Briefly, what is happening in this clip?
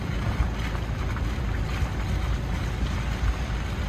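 Car driving along a forest road: a steady low rumble of engine and tyre noise with wind hiss.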